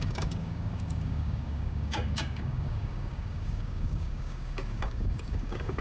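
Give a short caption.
Hand tools working on engine bolts.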